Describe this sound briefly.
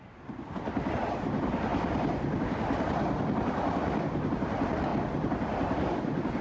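Metro-North M8 electric multiple-unit train passing close by at speed.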